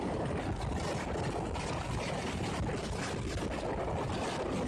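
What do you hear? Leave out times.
Motorcycle riding steadily at road speed: the engine's running is mixed with a loud, even rush of wind over the microphone.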